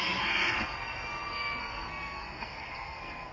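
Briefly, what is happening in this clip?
Electric 600-size RC helicopter (Align T-Rex 600E under a scale MD500E body) spooling down on the ground: the motor and rotor whine falls steadily in pitch and fades as the blades coast toward a stop.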